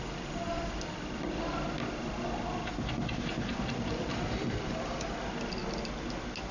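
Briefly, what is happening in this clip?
Small sharp clicks and taps of a Xiaomi Mi 9 SE's internal parts being pressed and fitted into place during reassembly.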